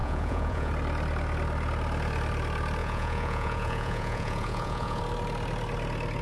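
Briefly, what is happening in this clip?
IMT 565 tractor's diesel engine running steadily under load while pulling a plough, with a steady whine above the low engine drone.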